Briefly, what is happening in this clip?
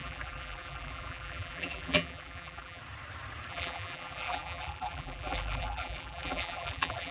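Tomato-soy sauce simmering and sizzling in a nonstick wok.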